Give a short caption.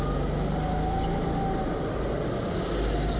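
Go-kart engine running under the driver, its pitch rising and falling again and again as the kart speeds up on the straights and slows for the corners, with a steady rumble and rush of air behind it.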